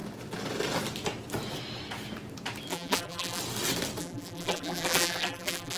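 Scissors blade slitting the packing tape along the seam of a large cardboard box: irregular scraping strokes with scattered clicks, one sharper click about two and a half seconds in.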